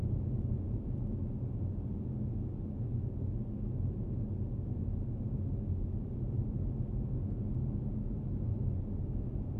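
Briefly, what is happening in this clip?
Steady low rumble of a car cruising at highway speed, its tyre and engine noise heard from inside the cabin.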